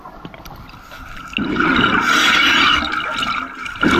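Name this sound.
water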